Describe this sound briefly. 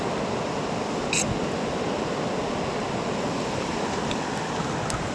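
Steady rush of a fast-flowing river running over rocks, with a few short clicks on top.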